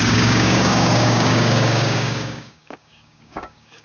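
Dodge Viper's V10 engine running loudly at a steady pitch for about two and a half seconds, then cutting off, followed by a few faint clicks.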